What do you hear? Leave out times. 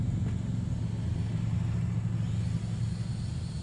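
A steady low rumble without speech.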